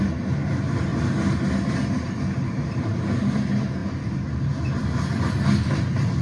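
Model train running steadily on its track: the locomotive's small electric motor humming and the wheels rumbling along the rails.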